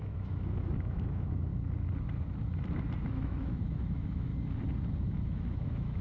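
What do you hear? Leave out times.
Suzuki 250 cc motorcycle engine running at a steady road speed, with heavy wind rush over the microphone.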